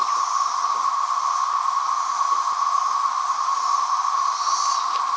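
Dense chorus of periodical cicadas (Magicicada): many males calling together in a steady, unbroken drone, the constant roar of a mass emergence.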